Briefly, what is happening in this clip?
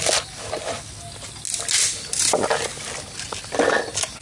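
Cleavers chopping crisp water spinach stems on wooden cutting boards: irregular sharp crunchy cuts.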